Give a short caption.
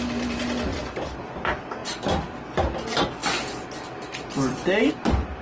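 Industrial lockstitch sewing machine stitching in runs: two short bursts early on.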